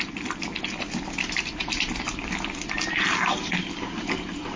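Thick spinach and jackfruit curry cooking in a pan with ghee just added: faint bubbling with scattered small pops and clicks, a few louder ones a little after three seconds in.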